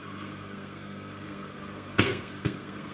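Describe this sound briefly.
Butcher's knife and beef on a cutting board: a few short knocks and scrapes as short-rib slabs are cut and handled, over a steady low hum.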